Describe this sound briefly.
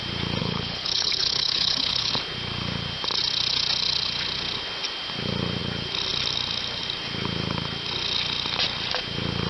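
Domestic cat purring close up.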